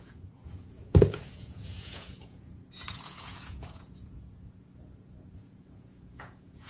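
Kitchen handling sounds: a sharp knock about a second in, then rustling and crinkling, and a light clink with a short ring around three seconds.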